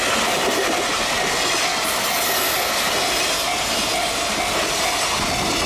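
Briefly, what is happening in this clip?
Container wagons of a freight train rolling past close by, their wheels clickety-clacking over the rail joints in a steady, continuous run.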